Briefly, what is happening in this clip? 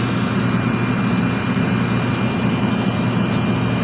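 Steady low machine hum that holds at one pitch, with a faint thin high tone above it.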